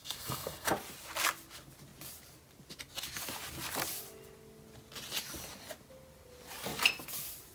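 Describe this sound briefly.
Paper pages of a spiral-bound sketchbook and loose drawing sheets being turned and handled: a series of rustling, flapping swishes.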